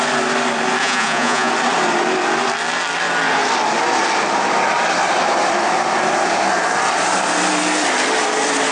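Wingless sprint cars racing on a dirt oval, their V8 engines running loud and steady at high revs. The engine pitch wavers up and down as the cars go through the turns.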